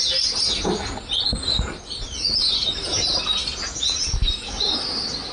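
A flock of Gouldian finches chirping: many short, high notes overlapping one another, with a few soft low knocks about one and a half seconds in and near the end.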